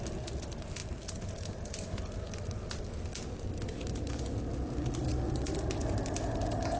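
Fire crackling: scattered sharp crackles and pops over a low, steady rumble.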